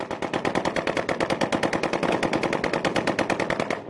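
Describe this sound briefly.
Automatic weapons fire at close range.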